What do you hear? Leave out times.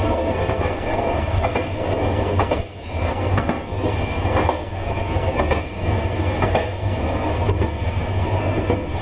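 Passenger train running along the track, heard from the front of the train: a steady low rumble with frequent clicks of the wheels over the rails.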